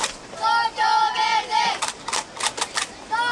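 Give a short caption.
Spectators chanting in unison in high voices, short sung calls in two groups, with sharp rhythmic clapping between the calls.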